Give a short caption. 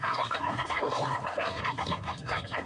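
A group of young Bangkok game chickens calling, with many short overlapping calls.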